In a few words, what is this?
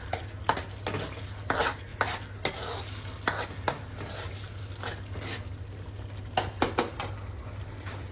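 stirring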